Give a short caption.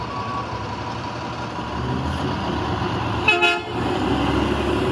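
Front-loading garbage truck's diesel engine running.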